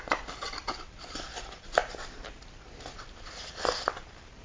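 A few faint clicks and taps of small laser-cut wooden pieces being handled and fitted together by hand: a couple just after the start, one about two seconds in and a close pair near the end, with quiet room tone between.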